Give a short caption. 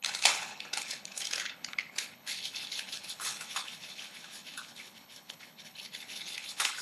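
Aluminium foil crinkling and rustling as it is handled and pushed up around a whole fish, with small clicks and taps.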